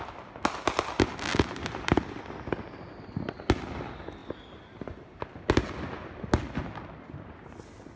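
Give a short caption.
New Year's fireworks going off.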